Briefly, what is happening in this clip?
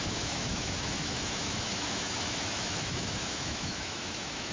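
High storm wind rushing through the trees with rain, a steady loud hiss, while gusts buffet the microphone in low, uneven rumbles.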